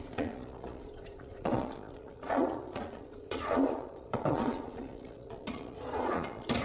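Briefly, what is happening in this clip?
A metal spoon stirring and scraping a thick cauliflower-and-pea curry in an aluminium kadhai.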